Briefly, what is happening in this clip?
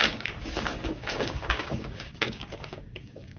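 Clothes being rummaged out of a wooden chest of drawers and packed: fabric rustling and scraping, broken by thunks and knocks of the drawers.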